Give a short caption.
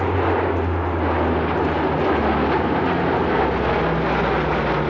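Lockheed C-130 Hercules's four turboprop engines and propellers droning steadily as the transport flies a banking display pass overhead.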